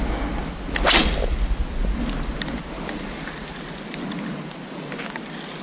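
A single quick swish of a fishing rod being cast, about a second in, followed by a few faint ticks.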